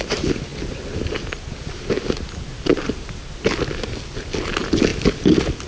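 Footsteps crunching softly and unevenly on a gravel road dusted with snow, with a few louder crunches in the second half.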